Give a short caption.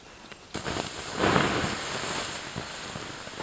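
Water poured onto hot campfire ashes and embers, hissing as steam and ash billow up: the fire is being doused.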